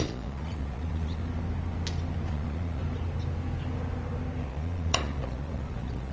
大福漁港, Hsiao Liouciou Island - In Port
In the fishing port
Zoom H2n MS +XY